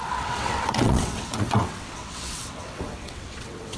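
Mazda 2 driver's door opened by its outside handle: two sharp clunks of the handle and latch about half a second apart, after a faint steady tone in the first second.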